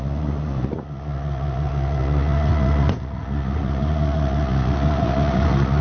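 Diesel pickup engine, the Ram 2500's 6.7-litre Cummins turbo diesel, running at a steady idle with a thin steady whine over the rumble, and one sharp click about three seconds in.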